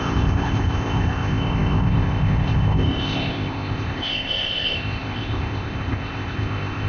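Steady low background rumble, with a brief high-pitched tone about four and a half seconds in.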